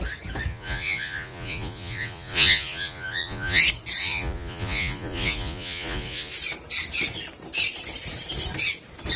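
Lutino peach-faced lovebirds chirping: a quick, uneven run of short, sharp, high-pitched chirps, a few every second.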